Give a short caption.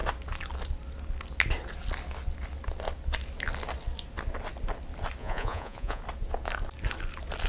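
Chewing and wet mouth sounds of a person eating soft luchi soaked in butter chicken gravy and chicken drumstick meat, with frequent irregular smacking clicks. A steady low hum runs underneath.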